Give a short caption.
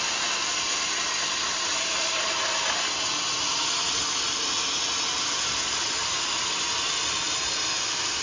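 Large band sawmill cutting through a teak log, a steady, even sawing noise.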